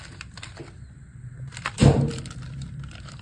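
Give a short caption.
Plastic packaging rustling and crinkling as new timing-chain guides and tensioner parts are handled.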